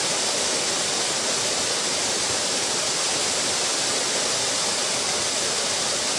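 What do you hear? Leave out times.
Small waterfall pouring over a stone weir into a pool: a steady, unbroken rush of falling, splashing water.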